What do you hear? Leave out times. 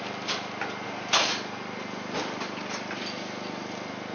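Scattered light metal clicks and knocks as a rotor hub, wheel bearing and washer are handled and seated onto a truck's front spindle, over a steady low hum.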